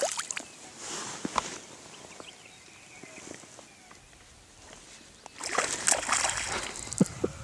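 Pond water splashing and sloshing: a brief splash at the start as a released largemouth bass goes back into the water, then a longer stretch of sloshing about five and a half seconds in.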